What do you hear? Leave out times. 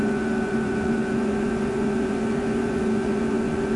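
Steady electrical hum from a running Macintosh SE/30 compact Mac.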